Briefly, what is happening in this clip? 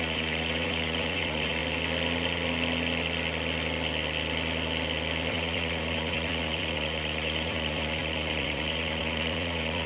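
BMW E92 M3's 4.0-litre V8 cold-started through Macht Schnell bypass track pipes and a BMW M Performance exhaust. After a few faint clicks.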